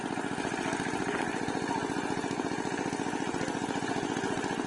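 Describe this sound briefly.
A small engine running steadily at an even speed, with no change in pitch or level.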